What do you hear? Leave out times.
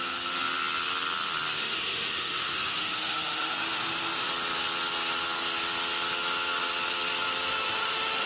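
Bajaj Pulsar 200 NS single-cylinder engine running hard at racing revs, heard from onboard: the pitch climbs.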